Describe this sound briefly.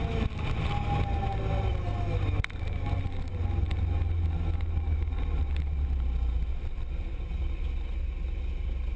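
Arctic Cat Prowler 1000 UTV's V-twin engine running under way, heard from inside the open cab.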